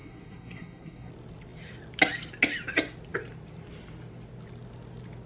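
A person coughing about four times in quick succession, a little over one and a half seconds in, over a steady low room hum.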